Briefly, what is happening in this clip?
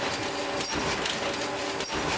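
IBIS Smart Binder booklet-making line fed by an Océ 6250 printer, running.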